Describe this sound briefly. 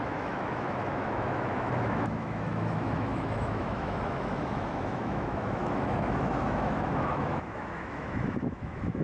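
City street traffic noise: cars running and passing on the road.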